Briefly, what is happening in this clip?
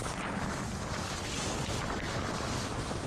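Loud wind noise buffeting the microphone of a skier moving down a piste.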